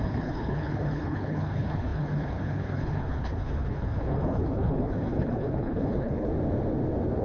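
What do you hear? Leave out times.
Aircraft engines and cockpit noise during a roll along a runway.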